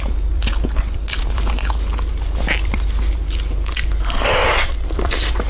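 Close-miked biting and chewing of a soft sponge cake roll, heard as scattered wet clicks and crackles, with one longer bite about four and a half seconds in, over a low steady hum.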